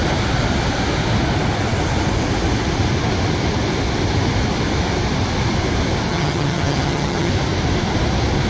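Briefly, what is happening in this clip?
River water rushing steadily over shallow rock ledges, with a waterfall falling nearby, a continuous even wash of water noise.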